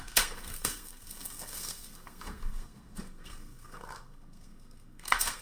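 Trading cards and their plastic and paper packaging being handled in a bin: a low rustle and crinkle with several light clicks, the loudest about two and a half seconds in and two more near the end.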